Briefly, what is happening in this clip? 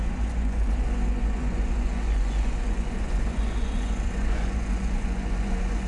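Road and engine noise inside a moving car.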